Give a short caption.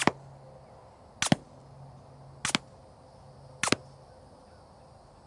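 Ruger PC Carbine 9mm fitted with a CGS Group Kraken 9 suppressor, firing Fiocchi 158-grain subsonic ammunition.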